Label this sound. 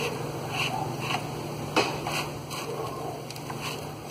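hand handling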